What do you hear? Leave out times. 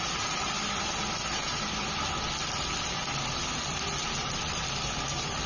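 Batter-coated sukhiyan balls deep-frying in hot oil in a kadai: a steady, bright hissing sizzle of oil bubbling around the balls.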